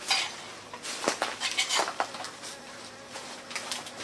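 A few light clinks and taps of spoons and dishes, over a steady high hum of insects.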